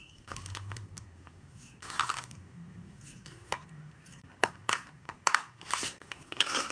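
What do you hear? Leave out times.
Dry hamster food of flakes, dried flowers and herbs rustling and rattling as it is scooped and poured between clear plastic containers, with crinkling of plastic zip bags and sharp plastic clicks. The sounds come in repeated bursts with short quieter gaps between them.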